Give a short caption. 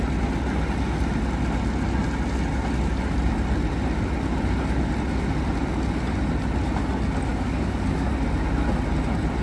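Mobile rock crushers working: diesel engines running with the steady, dense rumble of stone going through the crushers.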